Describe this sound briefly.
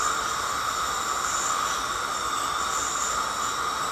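Ultrasonic dental scaler running with its water spray, a steady high hiss and whine, as the tip works heavy tartar off the lower front teeth.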